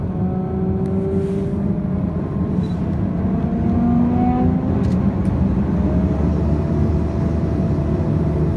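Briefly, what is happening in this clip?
Turboprop engine of a BAe Jetstream 32 (Garrett TPE331) heard from inside the cabin, spooling up.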